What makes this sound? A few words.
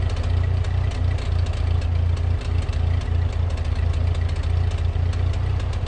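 tractor engine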